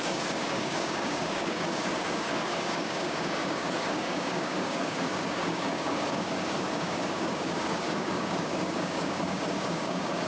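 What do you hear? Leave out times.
Machinery of a pellet and briquette production line running continuously: a loud, steady mechanical clatter.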